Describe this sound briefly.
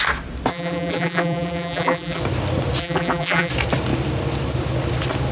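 Scissors cutting through printer paper, with sheets rustling and sliding on a tabletop.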